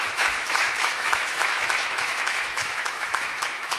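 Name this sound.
applause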